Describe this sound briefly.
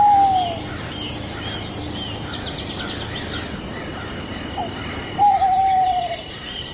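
Tropical forest ambience: a steady high insect whine and regularly pulsing insect chirps under constant bird twittering. A short falling call.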